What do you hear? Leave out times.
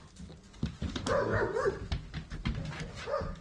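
Pit bulls play-fighting: scuffling knocks and scrapes throughout.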